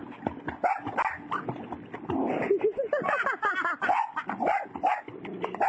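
A dog barking and yipping in quick, excited bursts while it swims and snaps at the water, over splashing.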